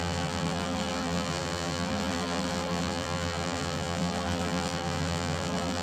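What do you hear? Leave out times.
Crane's diesel engine running steadily while it lifts steel piles.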